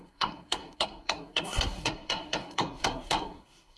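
A mallet striking a wooden block about a dozen times in quick, even succession, roughly four blows a second, driving a new wheel seal into the end of a rear axle tube. The blows stop shortly before the end, with the seal seated.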